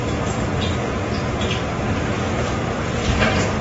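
Cannoli shell deep-frying in hot oil: a faint steady sizzle with scattered small crackles. A light knock comes a little past three seconds in.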